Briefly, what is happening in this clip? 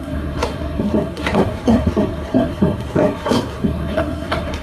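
Screwdriver and small metal parts clicking, tapping and scraping against a metal light fixture while a Romex cable connector is worked and tightened: irregular small metallic clicks, coming in clusters.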